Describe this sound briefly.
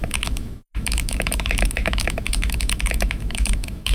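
Fast typing on a GK61 mechanical keyboard fitted with lubed Gateron Optical Yellow linear switches, JWK plate-mounted stabilizers and EVA foam inside the case: a dense, continuous run of key clacks.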